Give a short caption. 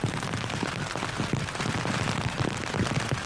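Heavy rain falling on a tent's fabric, a steady hiss of drops.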